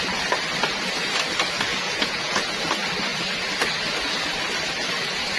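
Potatoes frying in oil in a pan over a wood fire: a steady sizzle with irregular sharp pops and crackles.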